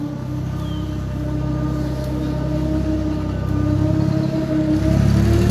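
A motor vehicle's engine running close by as it comes past, getting louder and rising in pitch over the last couple of seconds.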